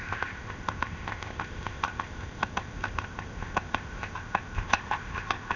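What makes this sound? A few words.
horse hooves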